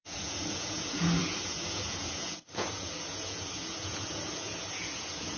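Steady hiss of steam escaping from a steamer pot while rice-flour dumplings steam, with a brief low sound about a second in.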